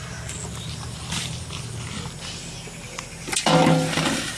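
A plastic bottle dropped into a metal basin: one sharp clank about three and a half seconds in, the basin ringing briefly before it fades.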